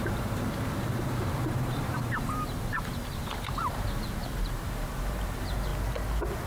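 Chickens clucking quietly, with short scattered chirps. There is a sharp tap about three and a half seconds in, and a quick run of clucks near the end.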